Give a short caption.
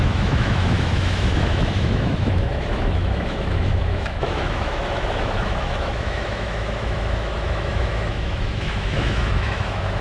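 A 4WD ute driving on dirt and gravel tracks, heard from a camera mounted on its body: a steady engine hum under tyre noise. The sound changes abruptly several times.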